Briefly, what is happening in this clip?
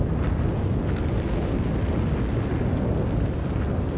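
Sakurajima volcano erupting: a steady, deep rumble as the ash column billows out of the crater.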